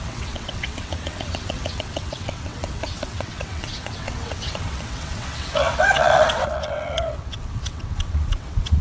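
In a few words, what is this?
rooster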